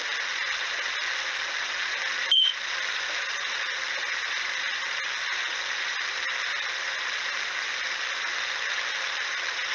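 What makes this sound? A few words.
hiss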